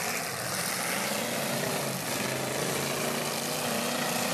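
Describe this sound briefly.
Several 8-cylinder demolition-derby cars' engines running and revving together.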